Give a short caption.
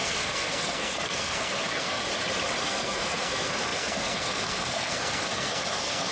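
Small stream of water splashing and trickling down over rocks in a steady rush, with a low rumble under it for the first part.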